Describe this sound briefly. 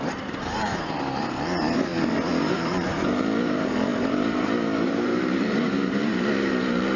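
Dirt bike engine running under load up a rocky trail.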